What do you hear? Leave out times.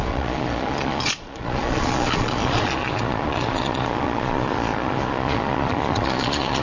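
Steady background hum and hiss, with a few faint taps and clicks from fingers turning a small die-cast toy car on a wooden floor.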